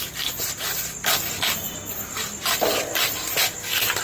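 Knife scraping and cutting through rohu fish on a tarp: a string of short, irregular scrapes, about a dozen in all. Crickets chirr steadily behind them.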